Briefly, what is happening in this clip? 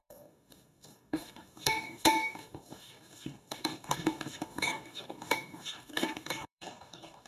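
A metal spoon stirring and clinking in a ceramic bowl, mixing a thick paste of butter, oil and spices, in a quick run of scrapes and clicks with a faint ring from the bowl. Two brief louder noises come first.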